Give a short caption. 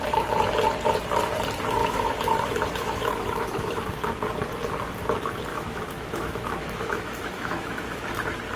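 Red wine poured in a stream from a swing-top glass bottle into a cut-glass tumbler.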